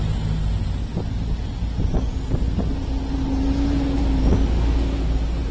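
Road traffic: motorbike and car engines running close by, over a low rumble. A steady engine hum comes in about one and a half seconds in and fades near the end.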